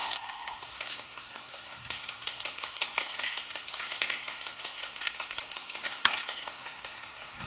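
Rustling handling noise with many scattered sharp clicks, a few louder than the rest, as the camera is carried on the move.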